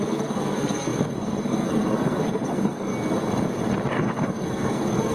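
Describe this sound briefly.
Helicopter hovering overhead with a load on a long line: steady rotor and turbine noise with a high whine.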